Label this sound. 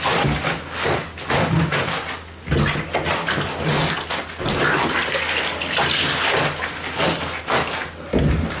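brine splashing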